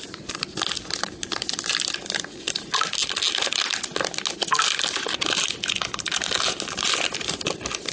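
Plastic wrapper of a baseball card pack being torn open and crinkled by hand, a dense crackling that grows louder about two and a half seconds in and dies away near the end.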